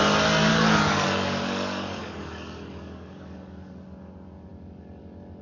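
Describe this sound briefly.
Drag-race cars at full throttle accelerating away down the strip.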